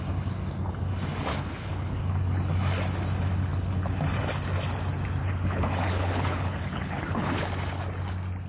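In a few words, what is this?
paddle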